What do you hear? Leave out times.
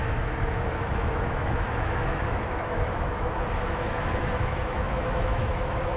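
Zota Zephyr fat-tire e-bike riding at a steady pace: a constant rumble of wind on the microphone and tyre noise, with a steady whine from the electric hub motor running under power.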